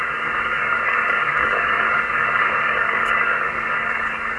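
Lafayette 1200FM CB radio's receiver giving a steady hiss of static through its speaker, cut off above the voice range, with a faint low hum. It is the sign that the SSB receive is working again, now that the shorted FET pushing 6 volts onto the AGC line has been replaced and the AGC set back near 2 volts.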